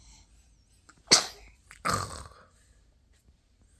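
A person sneezing: a sudden, sharp sneeze about one and a half seconds in, followed half a second later by a second, longer and softer noisy burst.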